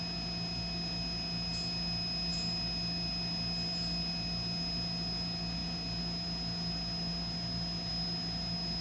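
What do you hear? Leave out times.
A machine running steadily: an even drone with a low hum and several constant high whining tones. A few light clicks come now and then.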